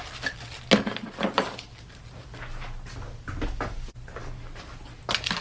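Metal clanks and knocks as an RCBS Green Machine reloading press is lifted off a workbench, its loose parts rattling. Softer handling bumps follow, then a few more knocks near the end.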